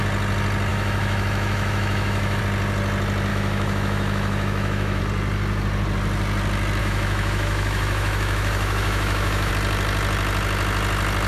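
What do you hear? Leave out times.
Diesel engine of a 10 kW silent diesel generator set running steadily, a constant low drone with an even mechanical hum above it.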